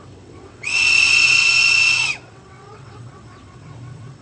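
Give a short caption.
Crested serpent eagle call.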